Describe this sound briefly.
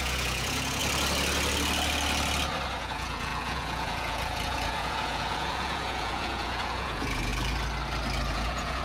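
Tractor diesel engine running hard and close by, a steady heavy drone.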